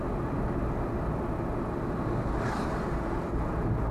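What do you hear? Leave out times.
A vehicle driving along a road, with a steady low engine and road rumble.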